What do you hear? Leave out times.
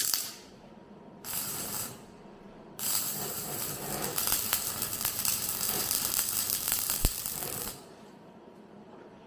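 MIG welder arc crackling on car body steel.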